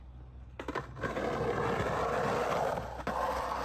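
Skateboard wheels rolling over rough concrete. There is a sharp clack about a second in, then the rolling noise grows louder, peaking just before three seconds, with a knock soon after before it eases off.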